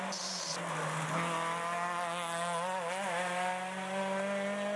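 Rally car engine at high revs as the car passes and pulls away, its note rising, with a brief waver about three seconds in. A short tyre squeal sounds under a second in.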